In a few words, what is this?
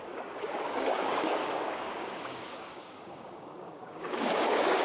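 sea waves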